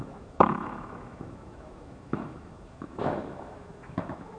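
Padel rally: a padel ball is struck back and forth with solid padel rackets and bounces on the court, giving sharp pops. The loudest comes about half a second in, followed by four fainter hits and bounces spread through the rest.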